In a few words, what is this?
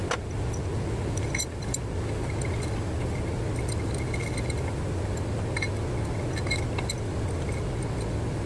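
ratchet wrench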